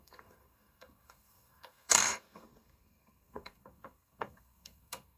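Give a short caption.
Lee Auto Turret reloading press being worked to seat a bullet: scattered light metallic clicks and ticks.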